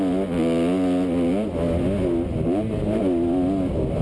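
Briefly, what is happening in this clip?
Honda motocross bike's engine heard from on board while being ridden hard around a dirt track. It revs up and drops back over and over, rising on the throttle and falling off between, with wind and track noise under it.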